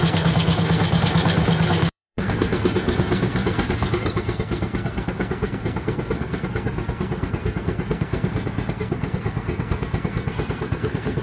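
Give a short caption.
A.D. Baker steam traction engine running under load, belted to a threshing machine: a steady fast mechanical beat with a strong low hum and clatter from the thresher.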